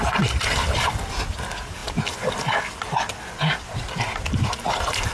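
Hands digging and squelching through wet mud and shallow muddy water: a run of short, irregular wet slaps and sucking sounds.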